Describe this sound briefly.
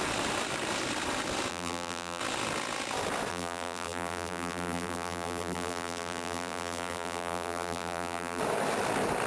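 A helicopter's engine and rotor running steadily.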